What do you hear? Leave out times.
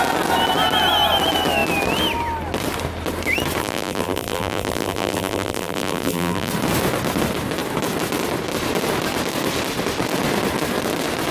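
Fireworks display going off without pause: a dense, continuous run of rapid bangs and crackling from many shells and sparks at once.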